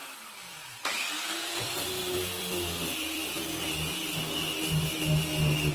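Angle grinder running slowed through a voltage regulator. It is spinning down after a brief start, then is switched on again about a second in, its motor pitch rising and then holding. A heavier grinding rumble and a thin high whine join in while the disc runs against the metal tabletop.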